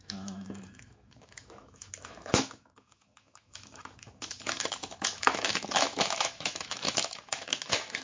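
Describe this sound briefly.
Plastic wrapping being torn and crinkled off a cardboard trading-card box, in two long spells of dense rustling with a few sharp clicks and quiet gaps between.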